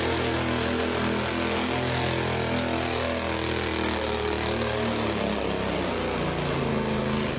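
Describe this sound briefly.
Small garden tractor engine running steadily under load as it pulls a weight-transfer sled.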